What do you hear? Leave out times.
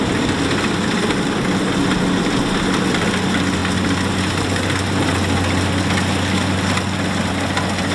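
Kubota DC-70 combine harvester running steadily while cutting and threshing rice: a continuous diesel engine hum over dense mechanical noise from the machinery.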